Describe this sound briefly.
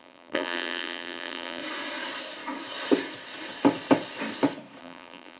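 Kitchen handling sounds.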